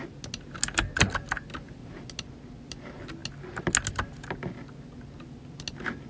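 Typing on a computer keyboard: irregular, quiet keystrokes in short clusters.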